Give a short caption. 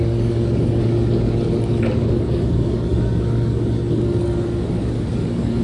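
Scrap aluminium hydraulic baler running, a steady hum from its hydraulic power unit as the ejection ram pushes a compressed bale of aluminium scrap out through the side door.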